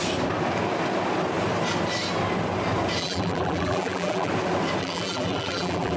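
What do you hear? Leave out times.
Butter sizzling on a hot flat steel griddle with a steady hiss.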